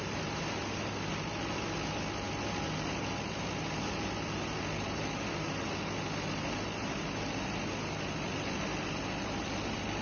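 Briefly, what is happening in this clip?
Mahindra Novo tractor's engine running steadily under load while it drives a front-mounted crop reaper cutting standing straw.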